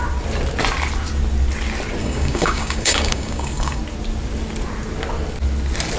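Metal spoon digging into and scooping up thick mac and cheese topped with crushed hot Cheetos in a glass bowl. A few sharp clicks of the spoon against the glass come about 2.5 s in, just after, and near the end.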